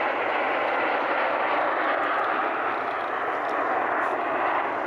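Steady, even rush of aircraft engine noise.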